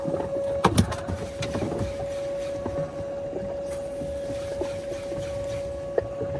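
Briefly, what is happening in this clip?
Small boat's electric trolling motor whining at one steady pitch over a low rush of water and wind.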